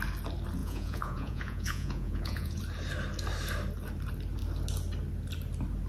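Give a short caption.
A person chewing mouthfuls of hand-eaten grilled rice with baby squid and petai close to the microphone, with many small mouth clicks. A steady low hum runs underneath.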